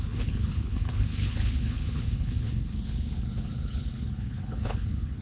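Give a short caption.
Rustling and a few scattered sharp clicks of a person moving among trellised garden vines and standing up, with a thin steady high tone and a low rumble in the background.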